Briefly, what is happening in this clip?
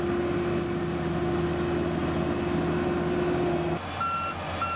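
Heavy diesel road-construction machinery running steadily, with a strong steady hum.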